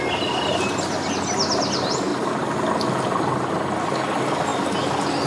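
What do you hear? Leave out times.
Yamaha 200 outboard motor idling as the boat eases away from the dock, a steady low hum over water noise.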